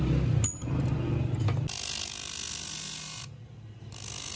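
A low rumble, then about two seconds in a switch to an electric bench grinder's abrasive wheel running with a steady hiss, which drops out briefly near the end.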